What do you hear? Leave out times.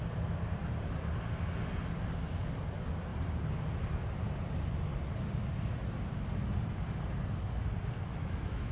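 Steady low rumble of wind buffeting the microphone, mixed with road traffic passing close by.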